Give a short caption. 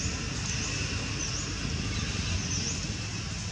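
Outdoor ambience of repeated short high chirping calls, often in pairs, over a steady hiss.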